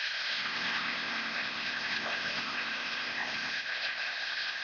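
Butter melting and sizzling in a stainless steel pot, a steady crackling hiss as the seasoned butter bubbles at the start of a béchamel roux.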